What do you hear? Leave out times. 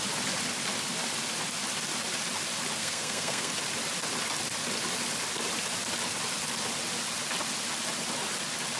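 Steady heavy rain falling, an even hiss.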